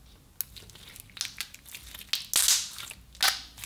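Clear slime being stretched, pressed and squished by hand, giving a run of crackling, popping clicks. The loudest pops come in two bursts in the second half.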